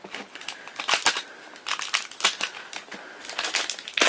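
Plastic wrapper crinkling and rustling in irregular crackles as a vinyl mystery-mini figure is unwrapped by hand.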